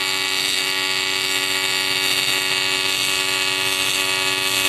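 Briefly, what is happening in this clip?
AC TIG welding arc on aluminum, a steady, unbroken electric buzz with many even overtones as a bead is laid along the joint.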